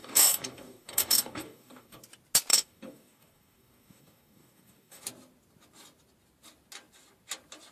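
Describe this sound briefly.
Ratchet spanner clicking in irregular bursts, with knocks and scrapes of metal, as the under-tray bolts are undone.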